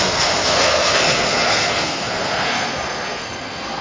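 Business jet passing low overhead on landing approach: turbofan engines give a loud rushing noise with a thin high whine, fading from about two seconds in as it goes by.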